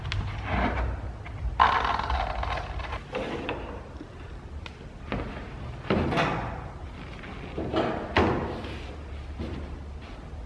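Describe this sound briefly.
Hand snips cutting through Ram Board template board in several separate short bursts, with the board scraping and rustling as it is handled. A low steady hum runs beneath.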